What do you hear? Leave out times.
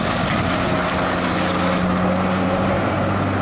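A Cummins ISC 8.3-litre diesel engine in a 1995 Ford LT8000 mixer truck, running.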